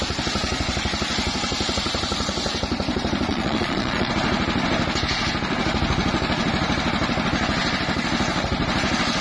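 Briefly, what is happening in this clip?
Engine-driven table circular saw running steadily and ripping mahogany planks lengthwise. The blade's high cutting hiss comes and goes in several stretches as boards are fed through, over the constant drone of the engine.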